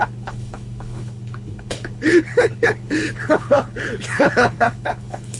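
A person laughing in short rapid bursts, two runs of them with a pause between, over a steady low electrical hum.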